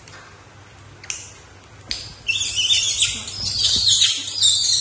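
A young macaque giving a run of high-pitched squeals, many falling in pitch, starting about halfway through. Before that, a few small clicks of sunflower seeds being cracked.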